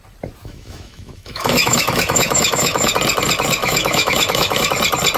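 Homemade can-built Stirling engine running with a fast, steady mechanical rattle from its wire crankshaft and CD flywheel. The rattle starts abruptly about one and a half seconds in, after near silence.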